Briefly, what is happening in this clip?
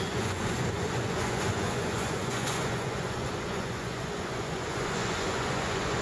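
Wuppertal Schwebebahn suspension-railway car running on its overhead steel track.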